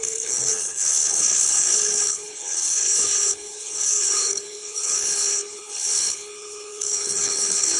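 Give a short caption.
A small high-speed rotary tool with a pink grinding-stone bit, grinding into porous coral rock.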